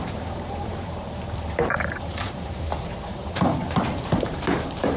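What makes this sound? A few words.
knocking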